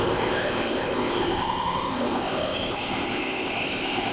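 A train accelerating, its drive giving a whine made of several tones that rise steadily in pitch as it gathers speed.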